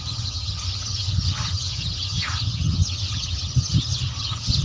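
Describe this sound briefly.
Many small birds chirping together in a tree, a dense, continuous chorus.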